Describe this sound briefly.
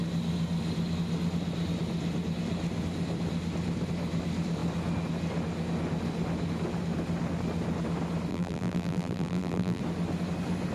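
Airport ground vehicle driving, its engine giving a steady low drone under dense wind and road noise.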